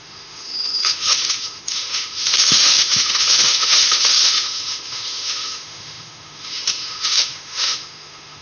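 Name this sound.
leaf rustling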